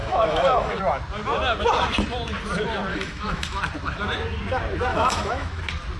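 Players' voices talking and calling, with one sharp thump about two seconds in.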